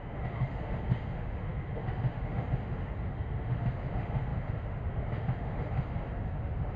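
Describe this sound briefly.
Strong wind buffeting the microphone: a heavy, steady low rumble.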